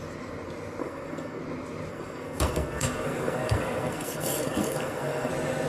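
A few sharp clicks and knocks a little before halfway, then light scratchy rustling, as a toothbrush is handled, over a steady low hum.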